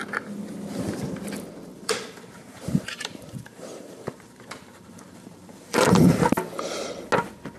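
Metal hole punch being handled and prodded with a small hand tool: scattered light clicks and scrapes, with one louder clatter about five and a half seconds in.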